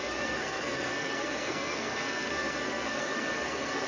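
AC Infinity 6-inch inline duct fan running wide open with no hose, turned up above level six: a steady rush of air with a thin, steady whine.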